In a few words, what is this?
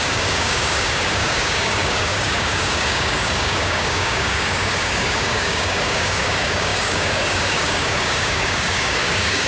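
freight train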